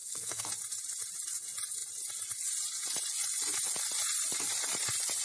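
Chopped onions, ginger-garlic paste and green chillies sizzling in hot oil in a nonstick frying pan, stirred with a wooden spatula that scrapes and knocks against the pan. The sizzle grows gradually louder.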